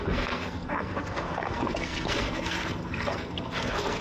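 Kawasaki SX-R 1500 stand-up jet ski's four-cylinder four-stroke engine idling at no-wake speed, with scattered short splashes and knocks over it.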